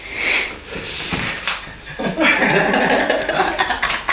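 A man laughing, chuckling and breathing out in short gusts as he breaks up during a take.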